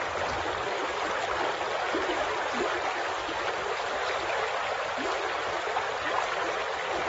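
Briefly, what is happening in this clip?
Creek water flowing steadily over a shallow, stony riffle.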